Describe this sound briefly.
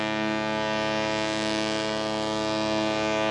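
Ship's horn sounding one long, steady blast, a deep held chord, as the ship departs.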